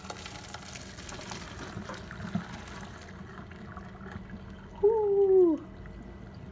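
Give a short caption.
Hot water and cooked ramen noodles poured from a pot into a stainless-steel colander in a sink.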